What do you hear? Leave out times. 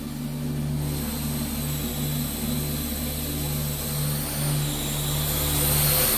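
Quadcopter motors and propellers of a Parrot AR.Drone 2.0 whirring in flight.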